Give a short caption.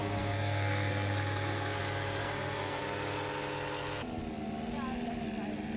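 Paramotor engine and propeller held at high throttle.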